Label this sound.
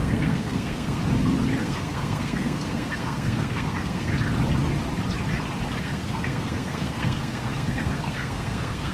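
rain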